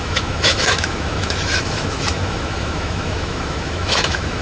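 A few brief rustles and sharp clicks of a paper mailer being handled and opened, the loudest about three and a half seconds in, over a faint steady hum.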